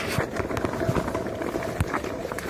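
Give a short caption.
Onewheel self-balancing electric board ridden over a rough dirt path: irregular knocks and clicks from bumps and stones, with plants brushing past, over a faint steady hum.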